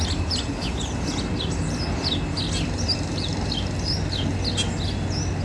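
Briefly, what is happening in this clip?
Small songbirds chirping over and over, many short high calls throughout, over a steady low rumble.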